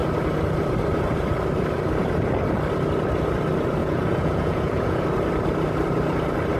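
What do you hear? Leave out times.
A vehicle engine running steadily.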